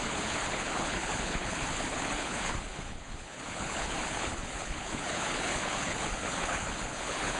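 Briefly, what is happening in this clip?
Fast-flowing river rushing over rocky rapids and weirs: a steady, loud wash of white water.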